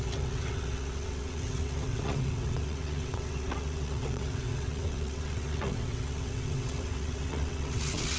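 Truck engine running steadily with an even, unchanging hum, and a few faint knocks on top.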